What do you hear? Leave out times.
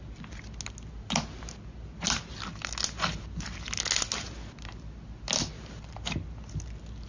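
Foam-bead slime (floam) squeezed, pressed and stretched by hand, its beads crackling and popping in irregular bursts.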